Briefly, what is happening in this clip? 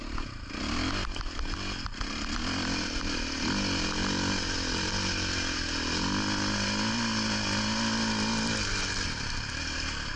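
Motocross bike engine running at modest revs as it rides through soft sand, rising and falling in pitch as the throttle opens and closes.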